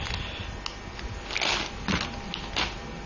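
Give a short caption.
Plastic parts bags crinkling and items clicking against each other as they are handled in a cardboard box.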